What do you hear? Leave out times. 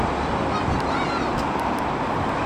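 A distant fireworks display: far-off shell bursts run together into a steady rolling rumble, with a few faint crackles heard here and there.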